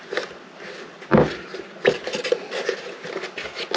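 3D-printed plastic box parts being handled and pressed together: light scraping and small clicks, with a sharp knock about a second in and another near the end as the insert is seated and the hinged side wings are shut.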